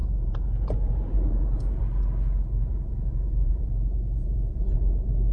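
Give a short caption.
Parked car's engine idling, a steady low rumble heard from inside the cabin.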